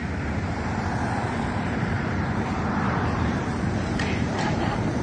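Street traffic noise: a steady rush of passing vehicles with a low rumble. Two brief high hisses come about four seconds in.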